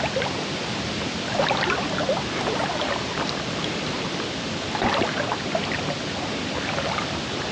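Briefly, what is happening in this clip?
Steady rush of flowing river water.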